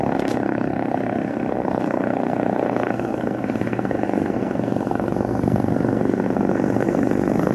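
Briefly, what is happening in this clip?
DLE 55 single-cylinder two-stroke petrol engine of a large radio-controlled Tiger Moth biplane running at flying power.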